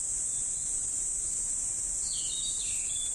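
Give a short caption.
A steady, loud, high-pitched drone of cicadas swells in and fades out again, with birds chirping over it. Before and after it come low, muffled underwater gurgling and knocks of pool water.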